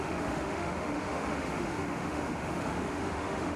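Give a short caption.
MTR M-Train electric multiple unit heard from inside the carriage while running underground: a steady rumble of wheels and running gear.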